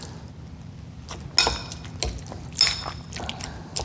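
A metal fork clinking twice against a glass mixing bowl, about a second and a half apart, each clink ringing briefly, as mashed butternut squash is mixed with ricotta and cream.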